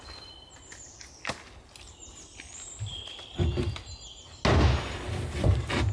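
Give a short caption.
Wooden OSB panels of a folding cabin being handled and taken down.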